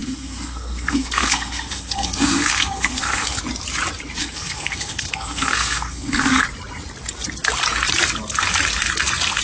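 Water trickling and splashing from a small garden fountain into a rock pond, a stream pouring from a pot spout and falling onto a dog lying in it. A man's laughter cuts off right at the start.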